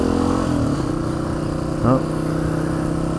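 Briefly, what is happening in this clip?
Suzuki DR350 trail bike's single-cylinder four-stroke engine running under way.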